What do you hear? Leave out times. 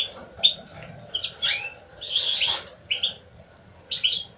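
Agate red mosaic canary nestlings cheeping to beg while being hand-fed. The cheeps are high-pitched.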